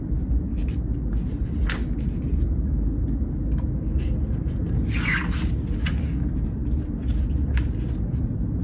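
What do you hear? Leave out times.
Glossy pages of a photobook being turned and handled: short papery swishes.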